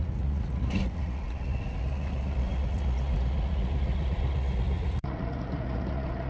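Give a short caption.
A fishing boat's engine running steadily with a low rumble.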